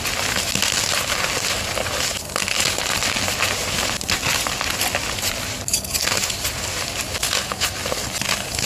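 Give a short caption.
Hands crushing and crumbling gym chalk blocks into powder: an irregular run of sharp crunches and crackles, with soft powdery rustling between them.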